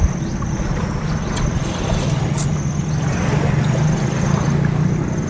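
Outdoor ambience: a steady low rumble under a high, pulsing insect trill that starts and stops about every second.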